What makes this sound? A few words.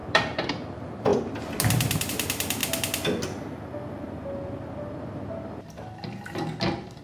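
gas stove igniter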